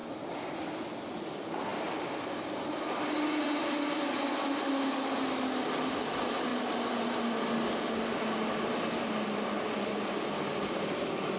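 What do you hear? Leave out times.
Metro train pulling into an underground station.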